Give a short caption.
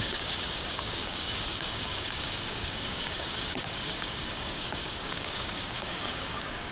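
Outdoor ambience by a pond: a steady high hiss with a faint insect-like buzz, broken by a few scattered sharp ticks.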